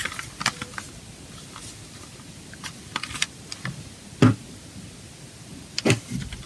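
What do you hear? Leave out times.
Plastic CD jewel case being handled and opened, with scattered sharp clicks and knocks. Paper from the folded booklet rustles in short bursts as it is pulled out and unfolded.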